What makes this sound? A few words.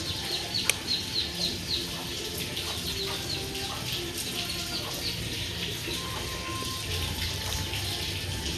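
chickens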